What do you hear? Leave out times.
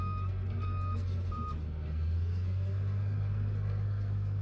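Komatsu bulldozer's diesel engine running hard.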